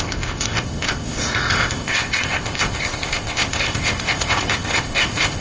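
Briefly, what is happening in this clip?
Light, irregular metallic clicks and ticks of a nut and washer being handled and threaded by hand onto the tie-rod bolt at a UTV's steering knuckle.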